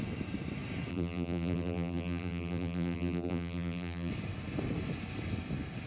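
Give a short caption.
Doosan crawler excavator's diesel engine running steadily under load while the machine works its boom and bucket.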